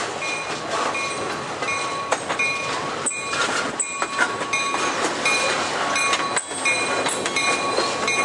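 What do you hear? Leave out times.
Freight cars and an EMD SW1200 switcher locomotive rolling slowly past, their wheels clicking over the rail joints in a steady rhythm.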